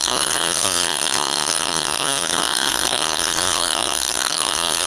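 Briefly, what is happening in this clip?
Harbor Freight Titanium 140 MIG welder's arc crackling and sizzling steadily as a bead is laid.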